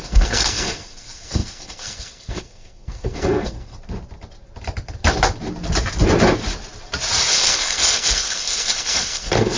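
Handling of a cardboard trading-card box, with a few knocks, then a steady crinkling rustle of gold wrapping material from about two-thirds of the way in.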